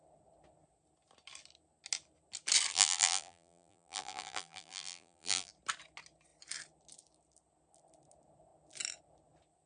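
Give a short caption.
Small hard plastic toy cases being handled and opened: scattered clicks and snaps of plastic, with several short bursts of rapid crackling clicks.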